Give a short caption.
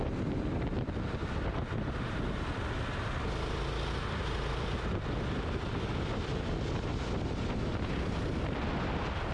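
Go-kart engine running at race speed, with heavy wind buffeting on the onboard camera microphone.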